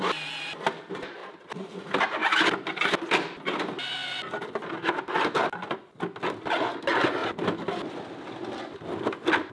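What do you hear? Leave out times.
Dense, irregular clacking and knocking of large hard plastic megaminx pieces being handled and fitted together.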